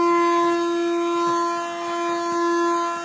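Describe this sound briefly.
Black & Decker lithium cordless handheld vacuum switched on.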